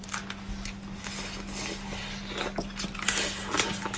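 Crayfish shells cracked and peeled by hand, with sucking and chewing at the mouth, heard as soft scattered clicks and crackles over a faint steady low hum.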